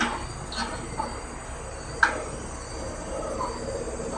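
Light metallic clicks and taps of a screwdriver working on the terminals and wiring inside a rice cooker's base, with one sharper click about two seconds in. A faint steady high-pitched tone sounds in the background from about then on.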